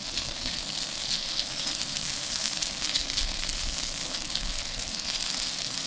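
Trout and shredded potatoes sizzling in a hot camp frying pan: a steady crackling hiss.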